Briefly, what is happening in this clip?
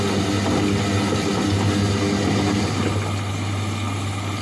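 Indesit front-loading washing machine with water rushing through it, over a steady hum.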